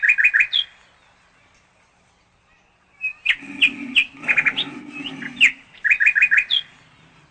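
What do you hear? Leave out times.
Birds chirping in quick runs of high, rapid chirps, coming in three spells with quiet gaps between them.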